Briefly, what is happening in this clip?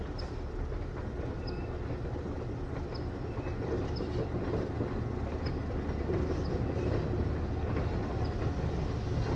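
Excursion passenger train rolling across an elevated trestle bridge: a steady rumble and clatter of the cars' wheels on the rails.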